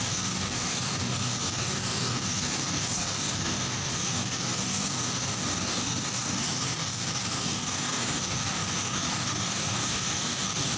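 Engine-driven corn milling machine running steadily at working speed: a continuous loud mechanical noise with a faint steady whine, unchanging throughout.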